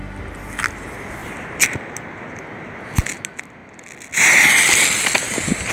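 A few sharp clicks of a lighter being struck, then the green fuse of a Rambo 31K firecracker catching about four seconds in and sputtering with a loud hiss that fades over the next two seconds.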